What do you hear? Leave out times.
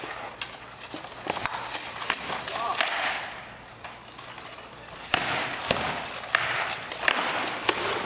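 SCA heavy-weapons sparring: rattan sword and spear blows cracking against a wooden shield and steel plate armour, many sharp knocks in irregular flurries.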